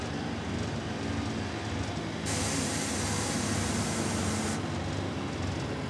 Santiago de Cuba, calle Aguilera near market place
6 December 2003, 17:52